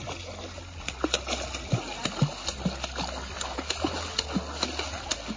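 A child's feet kicking and splashing in shallow lake water: irregular slaps and splashes, several a second.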